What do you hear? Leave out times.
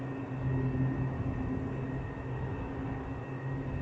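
Jet engines of two Irkut MC-21 airliners flying past in formation.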